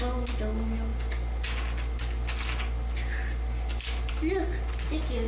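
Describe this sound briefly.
Light, irregular clicks and clacks of wooden toy train track pieces and wooden support blocks being handled and fitted together while a toy bridge is rebuilt, over a steady low hum.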